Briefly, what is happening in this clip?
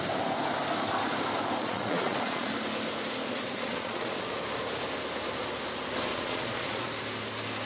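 Drum wood chipper running and chipping logs.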